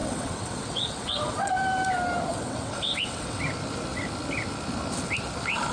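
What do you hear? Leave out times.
Red-whiskered bulbuls giving faint, short chirping calls again and again.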